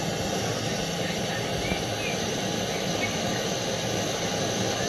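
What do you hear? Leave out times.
Handy Camper's Stove, a small brass Japanese petrol camping stove, burning with a steady rushing noise from its burner.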